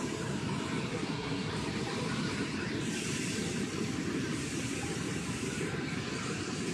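Steady low rumbling background noise outdoors, even throughout, with no distinct events standing out.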